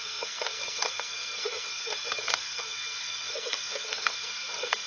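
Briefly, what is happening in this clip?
A workshop machine's motor running steadily with a high whine and hiss, under scattered knocks and clicks of plywood parts being handled.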